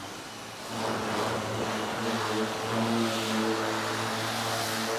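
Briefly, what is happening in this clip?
Pressure washer rinsing foaming degreaser off car paint. The washer's pump motor runs with a steady hum under the hiss of the water spray.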